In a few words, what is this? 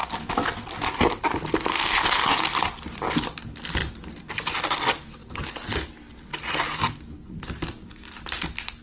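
foil wrappers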